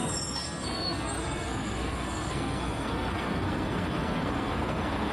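Steady road traffic noise from passing vehicles, including heavy vehicles such as trucks or buses, with a few faint brief high squeaks about half a second in.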